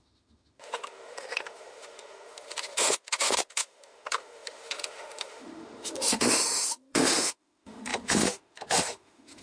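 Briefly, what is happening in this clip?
Hand work with tools on timber: a run of knocks, clicks and scraping, broken by several short, loud bursts of noise.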